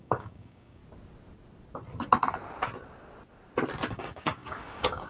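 Hardback picture book being handled and its page turned: faint rustles of paper and a scattering of small taps and clicks, beginning about one and a half seconds in.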